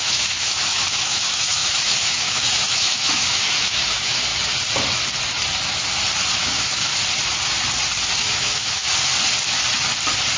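Hot oil sizzling steadily in a non-stick frying pan as cumin seeds and ginger-garlic paste fry, with a silicone spatula stirring through it.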